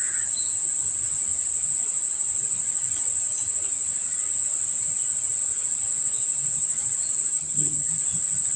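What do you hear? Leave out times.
Steady high-pitched drone of insects, crickets or cicadas. A few faint clicks are scattered through it.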